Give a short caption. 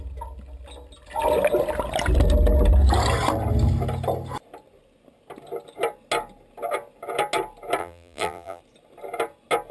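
Underwater sound picked up by the camera: scattered sharp clicks and taps.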